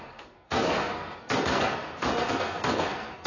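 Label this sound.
pistol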